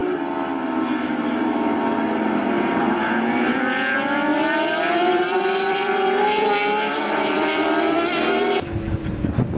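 Several 600cc race motorcycles running together through a corner, their engine notes overlapping. The notes sink a little, then rise from about three seconds in as the bikes accelerate out. The sound changes suddenly to a rougher, noisier one just before the end.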